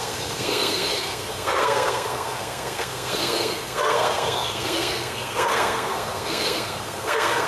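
A woman doing diaphragmatic breathing: she breathes in through the nose and exhales forcefully through the mouth, five breaths at about one every two seconds.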